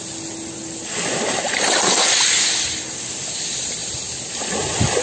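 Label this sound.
waves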